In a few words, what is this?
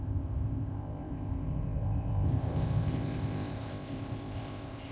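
freight train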